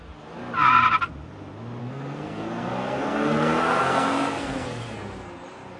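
A short, sharp tyre squeal about half a second in, the loudest moment, followed by a car engine accelerating past: its pitch climbs as it swells to a peak a little past halfway, then falls away as it fades.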